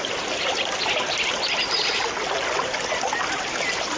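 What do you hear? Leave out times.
Steady trickling of running water.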